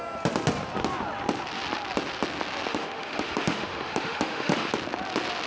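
Fireworks salute: aerial shells bursting overhead in a rapid, irregular run of sharp bangs, about four or five a second.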